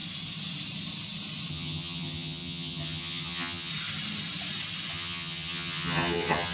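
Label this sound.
hiss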